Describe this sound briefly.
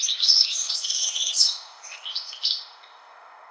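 European goldfinch singing.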